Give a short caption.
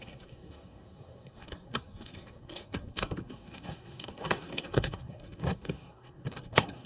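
Scattered clicks and light metal rattles of sheet-steel desktop case parts being handled and fitted, with a screwdriver working a screw.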